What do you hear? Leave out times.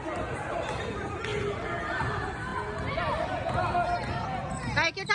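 Basketball game sounds in a gymnasium: a ball bouncing on the hardwood court amid indistinct shouting voices, echoing in the large hall.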